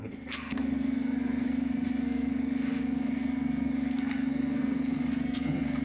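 A steady, even machine hum, like a small engine or motor running, that gets louder about a second in. A couple of sharp knocks or scrapes come right at the start.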